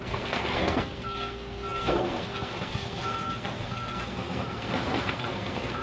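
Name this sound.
wheel loader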